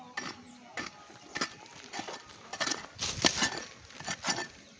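Small metal hand hoe chopping into dry, gritty soil: a run of sharp strikes and scrapes, about two a second.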